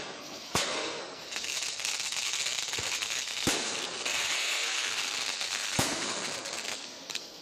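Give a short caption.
Aerial fireworks shells bursting.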